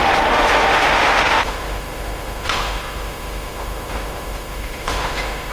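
Arena crowd applauding after a badminton point, cutting off abruptly about one and a half seconds in. A quieter stretch follows with a few isolated sharp clicks, and crowd voices rise again near the end.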